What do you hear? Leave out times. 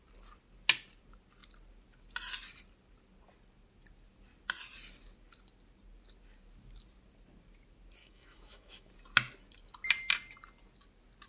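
Close-up chewing and mouth sounds of someone eating soft rice and fried egg, with a few wet smacking bursts. A handful of sharp clinks of a metal spoon against the plate come at intervals.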